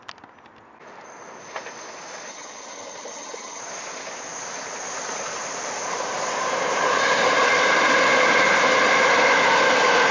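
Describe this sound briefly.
A c2c Bombardier Electrostar electric multiple unit approaching and passing close at speed.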